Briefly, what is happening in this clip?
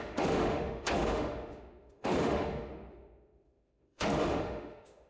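Bulgarian Makarov 9x18mm pistol firing a string of shots on an indoor range, each shot a sharp report with a short echoing tail.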